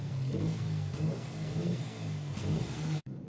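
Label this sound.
ATV engine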